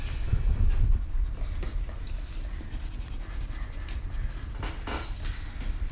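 Colored pencil scratching on paper as a drawing is shaded in, steady and faint, with a few short louder scrapes.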